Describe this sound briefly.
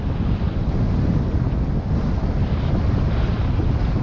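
Wind buffeting the microphone of a camera on a moving bicycle, a steady low rumble.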